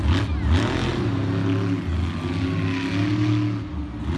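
Monster truck engine revving, its pitch rising and falling over and over.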